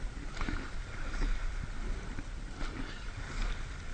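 Rowing eight under way, heard from the cox's seat: the crew's oars working through the stroke, with a short knock or splash about once a second over a steady low rumble.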